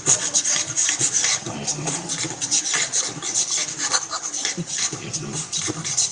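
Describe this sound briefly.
Beatboxing heard through a voice-chat microphone: a quick, dense run of sharp hissing and clicking mouth sounds.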